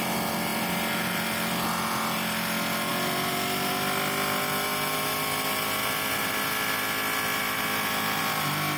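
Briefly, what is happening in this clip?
Motorcycle engine running under way, with wind noise on a helmet-mounted microphone. The engine note drops, later climbs, and drops again as the speed changes.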